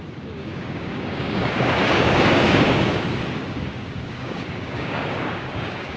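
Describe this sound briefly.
Small ocean waves breaking and washing up a sandy beach.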